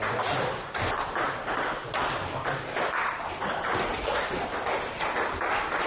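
Table tennis rally: sharp clicks of the celluloid ball off the rackets and bouncing on the table, a couple a second at an uneven pace. One side is chopping with a long-pimple rubber on a defensive blade.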